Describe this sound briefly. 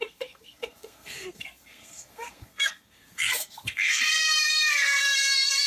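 Infant fussing in short whimpers, with a few short knocks as it tips over backward.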